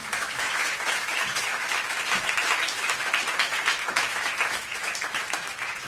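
Live audience applauding to welcome a guest on stage, a dense patter of many hands clapping that starts abruptly and fades out near the end.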